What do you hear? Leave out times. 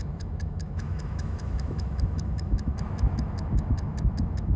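Mechanical oven timer ticking steadily over a low, steady hum.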